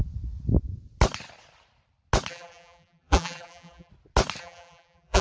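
Semi-automatic M1A rifle fired five times in steady succession, about one shot a second, each report trailing off in an echo before the next. The shots follow a low rumble.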